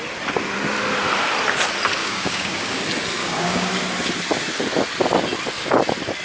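Outdoor road traffic noise with wind on the microphone, a vehicle's hum rising in the first seconds, then a run of sharp knocks near the end, the loudest about six seconds in.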